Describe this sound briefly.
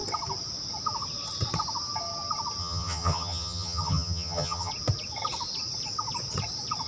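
A steady, high insect buzz.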